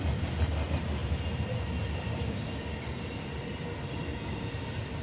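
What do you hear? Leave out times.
Norfolk Southern double-stack intermodal freight train rolling past: a steady rumble of container cars' wheels on the rails.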